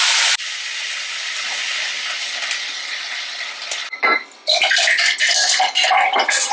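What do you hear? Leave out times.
Kitchen cooking sounds in short cuts.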